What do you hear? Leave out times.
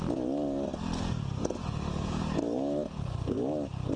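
Dirt bike engine heard from the rider's own bike on a rough trail, revving up and down with the throttle amid rattle from the bike.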